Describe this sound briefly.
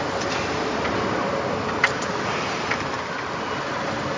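Triple-expansion steam pumping engine running steadily: a continuous mechanical clatter with a faint steady hum, broken by occasional sharp clicks.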